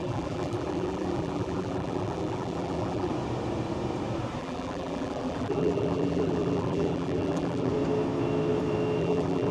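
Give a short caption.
LS MT357 diesel tractor running steadily while its hydraulic top-and-tilt kit works a box blade.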